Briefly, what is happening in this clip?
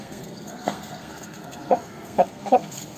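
Aseel chickens clucking: short, sharp clucks in small groups of two or three, about a dozen in all, with pauses between the groups.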